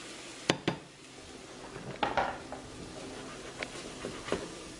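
Shrimp and garlic sizzling in a nonstick frying pan with a steady hiss, while a spatula stirs them and knocks against the pan, two sharp knocks about a second in and a few lighter ones after.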